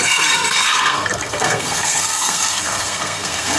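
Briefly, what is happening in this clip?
A metal ladle knocking and scraping against a metal cooking pot.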